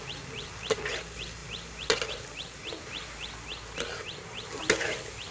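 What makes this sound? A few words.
wok stir-frying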